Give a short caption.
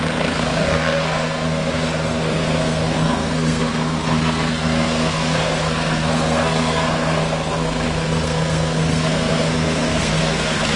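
Bell 429 twin-turbine helicopter hovering low over a helipad and setting down on its skids, its rotor and turbines running loudly and steadily.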